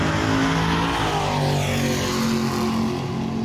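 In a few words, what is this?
dragster engine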